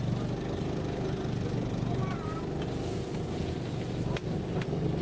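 Marinated chicken sizzling on a flat-top griddle, with metal tongs scraping and clicking against the plate several times in the second half. A steady low motor-like hum runs underneath.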